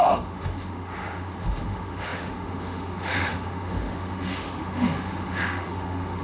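A person breathing hard after exertion: repeated heavy breaths and gasps, roughly one a second, following a short loud vocal outburst right at the start.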